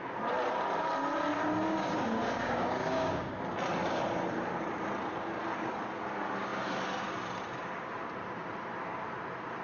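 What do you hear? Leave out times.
Mercedes SLS AMG's 6.2-litre V8 with a Supersprint aftermarket exhaust, heard from a following car, revving hard in two loud bursts.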